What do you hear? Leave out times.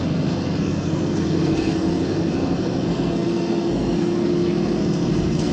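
Isuzu Citibus engine and drivetrain running steadily under way, heard from inside the passenger cabin.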